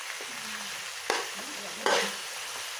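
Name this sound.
stir-frying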